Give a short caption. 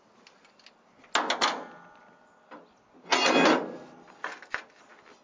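Steel plate clanking and scraping against steel framework and tools as it is handled and set into place, in about five short bursts.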